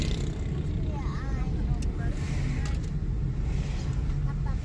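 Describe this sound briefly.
Steady low rumble of a car driving along a paved road, heard from inside the cabin, with voices talking over it on and off.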